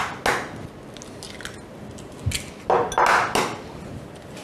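Eggshells being cracked on a flat wooden cutting board and pulled apart: two sharp cracks at the start, then a quick group of four cracks and crunches about three seconds in.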